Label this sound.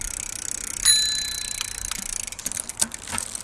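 bicycle bell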